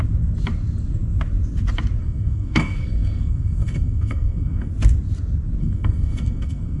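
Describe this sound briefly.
Clear plastic ruler slicing down through a slab of kinetic sand: a string of light, irregular clicks and taps, over a low steady rumble.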